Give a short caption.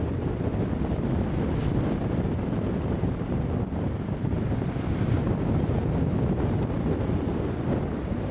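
Wind buffeting the microphone over waves breaking on a lakeshore, with a heavy low rumble.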